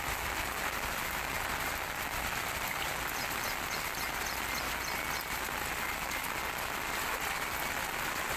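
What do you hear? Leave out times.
Heavy rain falling steadily on flooded ground, a constant even hiss.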